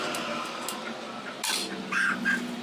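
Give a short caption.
Irregular light metallic clinks and taps as hand tools and a steel exhaust pipe are handled and worked on a concrete floor.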